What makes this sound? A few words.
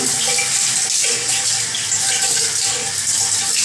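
shower water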